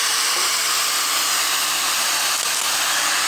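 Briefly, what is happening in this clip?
Corded electric angle grinder with a sanding disc running against the steel tractor dash panel, sanding off the old paint. A steady whine.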